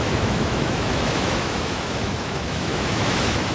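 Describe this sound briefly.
Ocean surf.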